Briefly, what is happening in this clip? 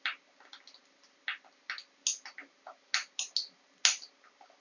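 Irregular small, sharp clicks and taps of pliers and a pick tool working on the plastic parts of a chainsaw carburettor's primer bulb assembly while it is taken apart.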